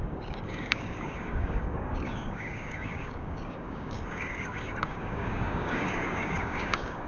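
Wind buffeting the microphone over open water, with patches of splashing and a few sharp clicks.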